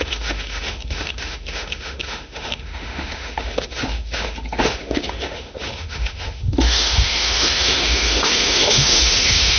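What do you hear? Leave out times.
Gloved hands scrubbing shampoo through wet hair at a salon basin, a dense irregular run of rubbing and squishing strokes.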